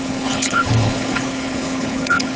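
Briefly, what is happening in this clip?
Nokia N95 8GB key tones.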